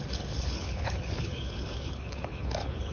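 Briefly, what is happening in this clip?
Outdoor background noise.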